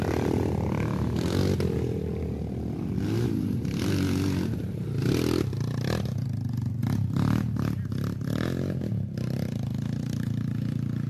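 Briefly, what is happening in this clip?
Several trail dirt bike engines running and revving as the bikes pass one after another on a muddy track, their pitch rising and falling with each throttle change.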